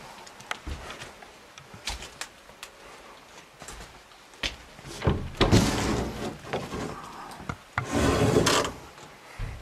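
Wooden cupboard or closet doors being handled: scattered knocks and clicks of wood and fittings, with rubbing and scraping as a door is moved, the longest and loudest about seven and a half seconds in.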